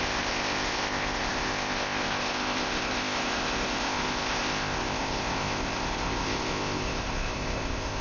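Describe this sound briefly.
The truck's Cummins ISM diesel engine idles steadily with a low, even rumble.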